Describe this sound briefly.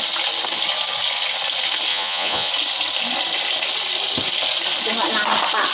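Chicken pieces deep-frying in a large wok of oil: a steady, dense sizzling hiss with scattered small crackles.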